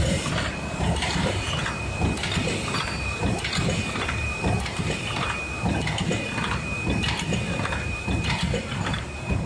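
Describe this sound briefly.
A MYZG-100 paper lid forming machine running in production, its turret and forming dies making a steady, regular mechanical clatter of repeated strokes under a steady high whine.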